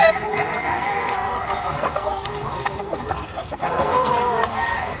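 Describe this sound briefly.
Many caged gamecocks crowing and clucking, their calls overlapping.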